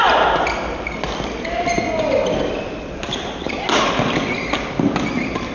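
Badminton rally on an indoor court: sharp racket strikes on the shuttlecock, several in all, the loudest about three and a half seconds in, with shoes squeaking on the court floor between them.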